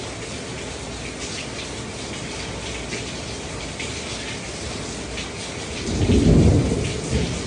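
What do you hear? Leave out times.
Heavy rain pouring steadily.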